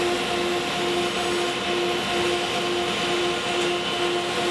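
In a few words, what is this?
bandsaw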